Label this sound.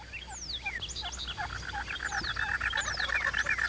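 wild turkey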